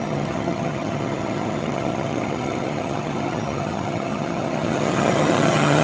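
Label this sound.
fire truck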